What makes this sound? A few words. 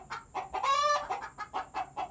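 chicken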